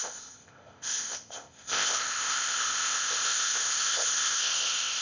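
Stovetop pressure cooker's steam-release valve opened by hand: a sudden, steady hiss of escaping steam starts about one and a half seconds in, venting the pressure left after cooking.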